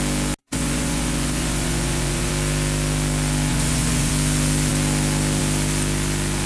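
Steady tape hiss with a low electrical hum from an old analogue video recording, cutting out completely for a moment about half a second in.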